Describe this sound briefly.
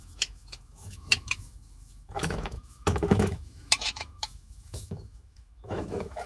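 Irregular clicks, knocks and short rattles of a portable gas cooker and its gear being handled and set up.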